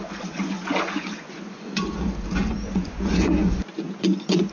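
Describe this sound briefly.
Knife and fish handled on a stainless-steel bench while filleting: scattered clicks and knocks of the blade and fish against the steel, over a low steady hum and spells of low rumble.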